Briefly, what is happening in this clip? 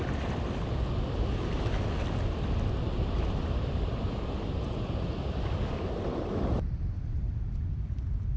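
Steady rush of whitewater pouring out of a dam's spillway, with wind buffeting the microphone.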